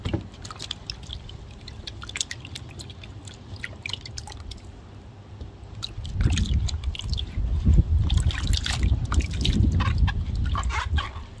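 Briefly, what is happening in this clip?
Water splashing and dripping in a wooden bowl as a bell pepper, a courgette and onions are rubbed clean by hand.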